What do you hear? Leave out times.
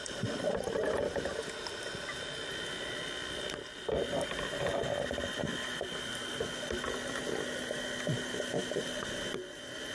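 Underwater sound from a scuba diver's camera: a steady rushing hiss with scattered sharp clicks and irregular bubbling surges of exhaled regulator air.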